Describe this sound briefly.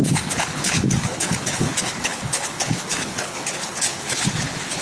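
Hoofbeats of an Irish Draught Sport Horse moving around a wet arena: irregular soft clip-clops that thin out as the horse goes farther off.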